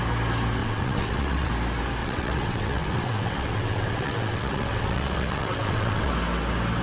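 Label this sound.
train engine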